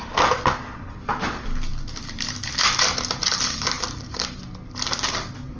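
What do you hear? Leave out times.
Upper Deck hockey card pack wrappers being torn open and crinkled, with cards shuffled and handled in irregular rustling bursts.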